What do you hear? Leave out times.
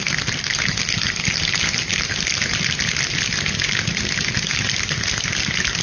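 A choir imitating rain with their hands: a dense pattering of many small clicks and rubs that grows steadily louder, like a shower building up.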